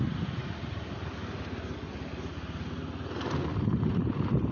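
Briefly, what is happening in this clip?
Motorcycle taxi riding along a street: a small scooter's engine running under steady wind buffeting on the microphone.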